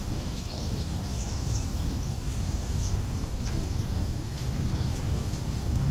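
Lakeshore outdoor ambience: a steady low rumble under a thin, steady high-pitched drone, with scattered short bird chirps.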